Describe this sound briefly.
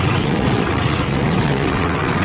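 Eicher 551 tractor's three-cylinder 3300 cc diesel engine running steadily, heard close to its upright exhaust muffler. The owner rates the sound as very good.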